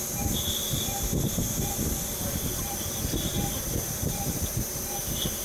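Surgical suction running during endoscopic sinus surgery, clearing fungal debris: an uneven crackle over a steady hiss, with a faint high whine that comes and goes.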